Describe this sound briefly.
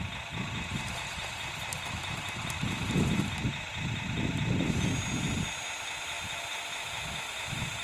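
Radio-controlled model track loader at work pushing soil, its motors giving a steady high whine throughout.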